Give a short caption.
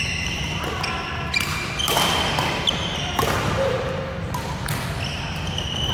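Badminton rally.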